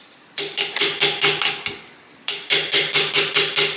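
Light, rapid hammer taps on a brass punch, driving the needle bar of a Singer 66 sewing machine down out of its clamp, at about six taps a second, each with a short metallic ring. There are two runs of tapping with a brief pause between them about two seconds in.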